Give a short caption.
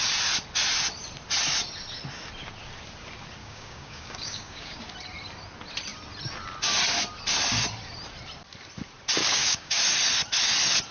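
Compressed-air paint spray gun with a gravity-feed cup hissing in short bursts as the trigger is pulled and released, laying on a coat of paint.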